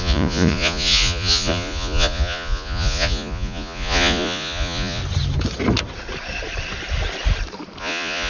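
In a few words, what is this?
fishing kayak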